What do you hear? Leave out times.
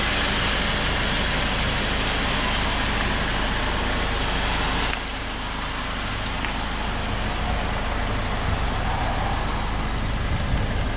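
A vehicle engine idling.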